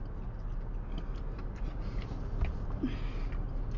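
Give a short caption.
Steady low rumble of a car running, heard from inside its cabin, with faint, scattered chewing sounds of fried chicken over it.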